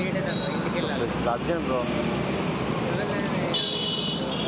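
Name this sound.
street traffic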